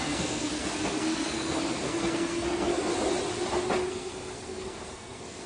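Keihan 8000-series electric train pulling out and passing close by, its traction motors whining and rising slowly in pitch as it gathers speed, over the rumble of wheels on rail. A single sharp clack comes about three and a half seconds in, and the sound then falls away as the train leaves.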